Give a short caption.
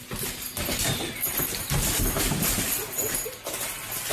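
Dogs ripping open Christmas presents: wrapping paper tearing and crinkling in irregular bursts.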